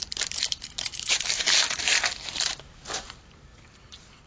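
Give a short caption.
A 2016 Donruss baseball card pack being torn open.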